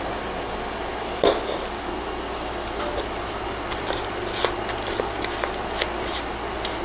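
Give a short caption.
Spatula scraping batter out of a metal mixing bowl.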